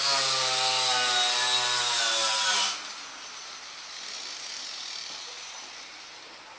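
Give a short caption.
Corded handheld electric power tool running against a metal ammunition box, a steady motor whine whose pitch wavers and dips a few times.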